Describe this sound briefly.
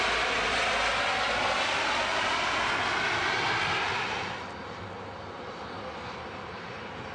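De Havilland Canada DHC-8-301 (Dash 8-300) turboprop airliner, its Pratt & Whitney Canada PW123 engines and propellers running loud as it lands and rolls past.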